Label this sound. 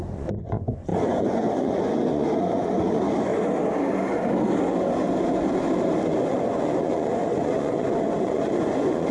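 garden hose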